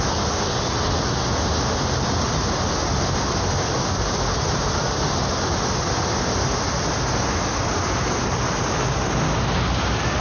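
Decorative water fountain's tall jets falling back into the basin: a steady rushing, splashing hiss. It gets a little softer near the end.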